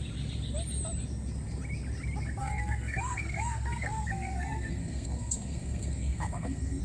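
Small animal calls: a quick run of short arched chirps and squeaks around the middle, over a steady low rumble.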